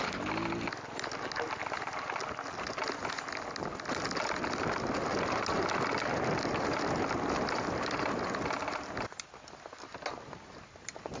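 Giant Talon 3 hardtail mountain bike ridden over a rough trail: a steady rush of tyre noise, with frequent sharp clicks and rattles from the bike over bumps. The rush drops off sharply about eight and a half seconds in.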